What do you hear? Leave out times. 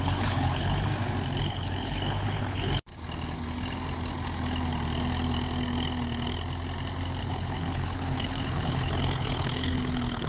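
Belarus tractor's diesel engine running steadily under load while it pushes soil with its front blade.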